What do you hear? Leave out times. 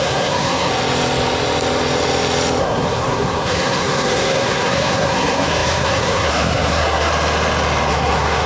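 2001 John Deere 6410 tractor's John Deere 4045T four-cylinder diesel engine running at raised speed.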